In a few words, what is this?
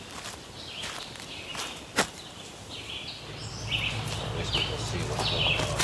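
bird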